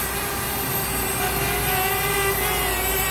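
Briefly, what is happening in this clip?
Parrot Bebop quadcopter's motors and propellers whining steadily as it flies low.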